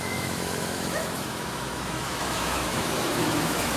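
Road traffic: a vehicle approaching on the road, its engine and tyre noise growing steadily louder.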